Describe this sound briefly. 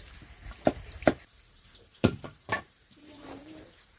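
A knife chopping slices off a white root against a wooden block.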